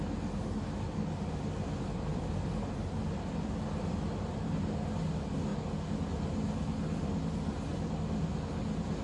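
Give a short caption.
Steady running noise of a regional passenger train heard from inside the carriage: a constant low rumble of the train moving along the track.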